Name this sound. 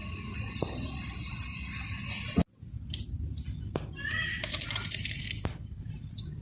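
knife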